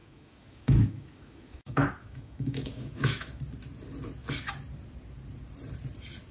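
A knife slicing through beef meatballs and tapping on a wooden cutting board: a handful of soft knocks and cuts. A single louder thump about a second in.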